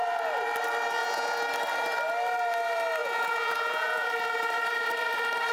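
Horns blown in a rally crowd: one steady blaring tone held throughout, with other horn tones swooping up and falling back over it every second or two.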